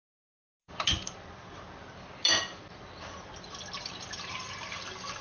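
Two sharp clinks of cookware on the stove, the second the louder, then a steady trickle of water being poured into a cooking pot.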